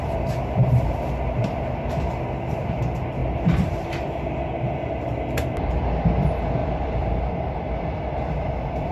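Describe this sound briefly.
Passenger train running steadily: a continuous rumble with a constant hum, and a few short sharp knocks now and then.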